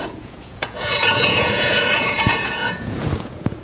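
Aluminium on aluminium: a 48-inch wire-EDM-cut aluminium piece sliding up out of the bar it was cut from, a faint scraping rub lasting about two seconds, with a couple of small ticks near the end.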